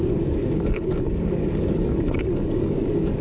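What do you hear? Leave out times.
Riding noise of a bicycle on a bike path: a steady low rumble of wind on the microphone and rolling tyres, with light rattles and ticks throughout.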